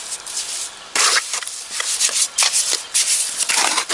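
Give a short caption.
Steel trowel mixing wet mortar in a mortar tub: irregular scrapes and chopping knocks of the blade through the mortar and against the tub.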